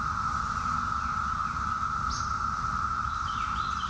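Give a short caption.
Chorus of 17-year periodical cicadas: a steady, unbroken drone at one pitch.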